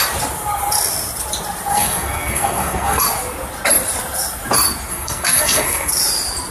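Train 18 (Vande Bharat Express) electric trainset rolling slowly past, its wheels giving a series of sharp clacks over the rail joints, some in pairs less than a second apart.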